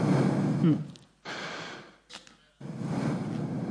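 A person breathing heavily into a close microphone: three long, noisy breaths, each about a second, with short pauses between, the breathing of a dancer still getting his breath back after an improvised dance.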